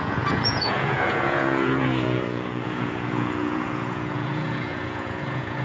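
Small motorcycle engine running close by; its pitch falls about one and a half seconds in as it slows, then holds steady at low revs.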